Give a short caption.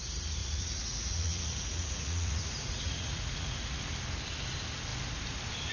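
Rural outdoor ambience fading in: a steady low rumble under a high, even hiss.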